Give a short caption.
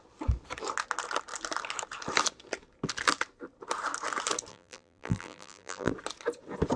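Gloved hands handling a 2017 Panini Prizm football hobby box and its foil card packs: irregular crinkling, rustling and tearing of wrapper foil and cardboard, with three knocks as things are set down.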